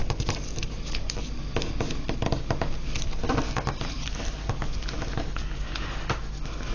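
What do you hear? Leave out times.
Origami paper being folded and creased by hand: irregular crinkling and rustling as the multi-layered, stiffening folds are pressed flat.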